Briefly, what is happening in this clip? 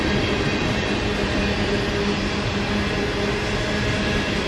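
Coal hopper cars of a long freight train rolling past on the rails: a steady rumble and rattle of wheels on track, with thin ringing tones drifting in and out.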